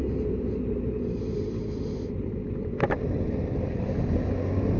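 Motorcycle engine running steadily at low road speed, with wind and road noise, heard from the rider's seat. A short click about three seconds in.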